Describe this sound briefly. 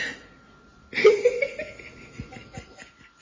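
A person laughing.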